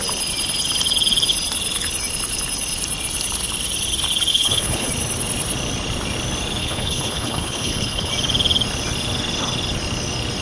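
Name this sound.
cricket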